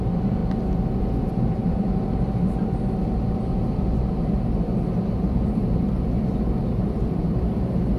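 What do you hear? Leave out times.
Cabin noise of an Airbus A320-family jet taxiing: a steady low rumble from the idling engines and the rolling airframe.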